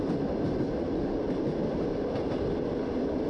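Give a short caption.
Rumble and wheel clatter of a passenger train heard from an open carriage window, with wind noise, while a long freight train of open gondola wagons passes close alongside.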